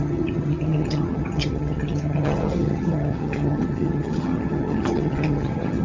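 A person eating: chewing with small wet mouth clicks, scattered sharp ticks every so often over a low steady background hum.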